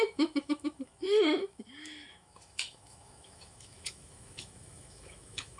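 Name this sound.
laughter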